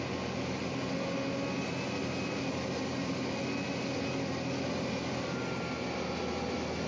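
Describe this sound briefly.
Diesel engine of a Liebherr R 984C hydraulic mining excavator running steadily under load, a loud drone heard from the operator's cab.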